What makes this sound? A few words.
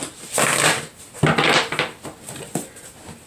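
playing cards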